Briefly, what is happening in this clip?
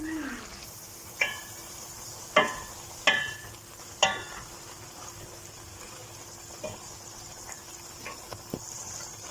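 A wooden spoon stirs peppers in a stainless steel pot of simmering vinegar-and-oil brine, over a steady low sizzle. The spoon knocks sharply against the pot in two runs of four or five knocks.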